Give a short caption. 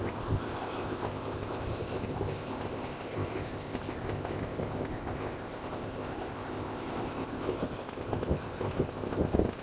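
Surf breaking and washing up the beach, with wind noise on the microphone.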